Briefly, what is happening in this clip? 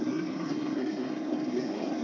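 Heng Long Leopard 2A6 radio-controlled model tank driving.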